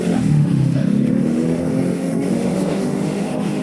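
Motorcycle engines running steadily in nearby street traffic.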